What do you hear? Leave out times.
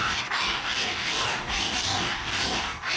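Arrma Felony brushless RC car pulsing its throttle.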